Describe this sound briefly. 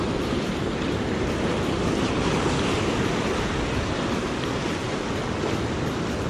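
Ocean swell surging and washing over a rock ledge: a steady rush of surf.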